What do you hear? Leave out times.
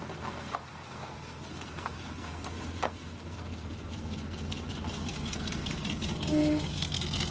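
1957 Chevrolet wagon's engine idling through its exhaust: a steady low rumble that grows louder as the tailpipes come closer.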